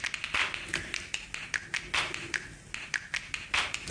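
A quick, irregular run of small sharp clicks and taps, several a second.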